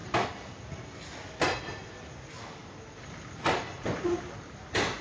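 Express train running through the station without stopping: a steady rush of noise broken by five sharp bangs, the first two close together near the start.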